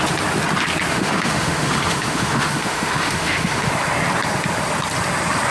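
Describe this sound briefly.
Hoofbeats of a Thoroughbred horse moving over sand arena footing, faint and irregular.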